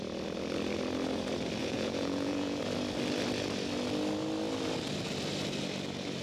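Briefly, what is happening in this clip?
Motorcycle engine running under way.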